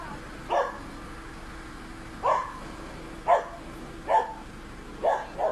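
A small dog barking at a brown bear at the rubbish bins: about seven short barks at uneven gaps, two of them close together near the end.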